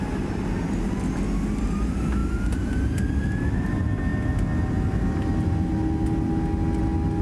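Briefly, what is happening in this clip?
Boeing 737-800's CFM56 turbofan engines spooling up to takeoff thrust, heard from inside the cabin over the wing.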